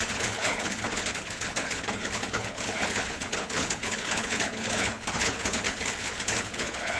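A person breathing hard from exertion after a set of jump squats.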